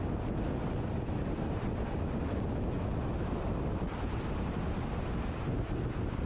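Steady low rumble and hiss of road and wind noise from a moving car.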